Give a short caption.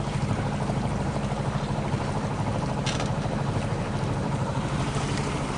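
Westerly Centaur sailing yacht's inboard engine running steadily with the boat under way: a low, even drone, mixed with wind and water noise.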